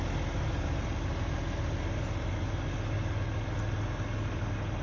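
Heavy diesel truck engine idling steadily, a deep even hum.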